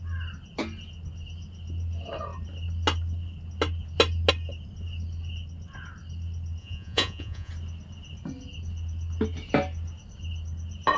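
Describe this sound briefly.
Stainless steel plates and a serving spoon clinking and knocking as rice and curry are dished out, in irregular sharp clinks.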